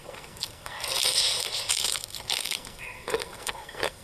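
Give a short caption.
Crunching as crispy fried fish is bitten and chewed.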